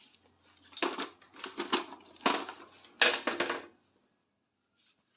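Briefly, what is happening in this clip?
Cordless power tools and chargers clattering as they are shifted about in a pile.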